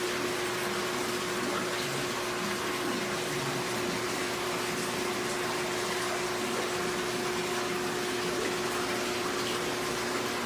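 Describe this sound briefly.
Aquarium water circulation: a steady rush of filter water and air bubbles, with a constant hum under it.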